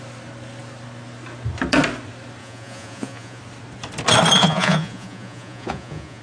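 A single sharp knock about two seconds in. Then, past the middle, a minibar fridge door is pulled open with a short clatter of glass bottles clinking against each other. A steady low hum runs underneath.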